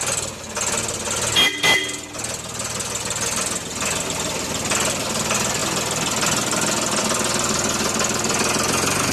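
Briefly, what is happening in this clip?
Ford 3600 tractor's three-cylinder engine running.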